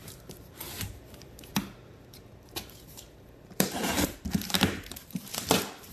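Packing tape on a cardboard shipping box being cut and torn open: a few light taps and scrapes at first, then a run of loud ripping and cardboard scraping from about three and a half seconds in as the flaps come free.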